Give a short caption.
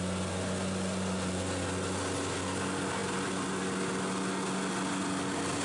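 Kubota DC-70 combine harvester's diesel engine running steadily under load as it works through a wet rice paddy, a constant even hum.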